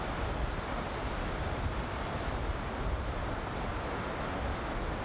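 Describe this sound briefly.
Waves stirred up by a large breaking iceberg wash steadily against the rocky shore of an icefjord, with gusts of wind buffeting the microphone.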